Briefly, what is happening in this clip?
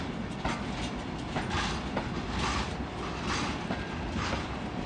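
Freight train tank cars rolling past close by: a steady rumble of steel wheels on rail with repeated clacking over the rail joints.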